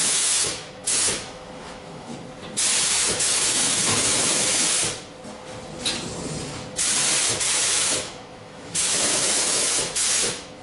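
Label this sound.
spray gun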